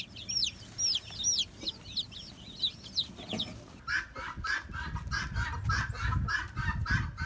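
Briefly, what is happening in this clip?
Many baby chicks peeping.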